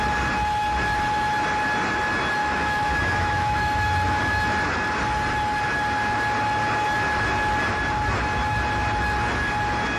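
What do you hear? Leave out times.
Steady, loud industrial din in a steel shop with a continuous high alarm tone held at one pitch throughout, while molten metal spills from a crane-hung ladle.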